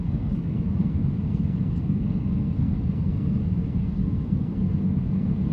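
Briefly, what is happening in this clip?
Cabin noise of an Airbus A320-211 on final approach: a steady low rumble of the CFM56 engines and the airflow.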